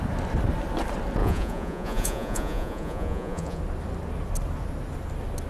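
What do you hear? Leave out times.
A few knocks and bumps from a hand-held phone being carried over a steady low rumble.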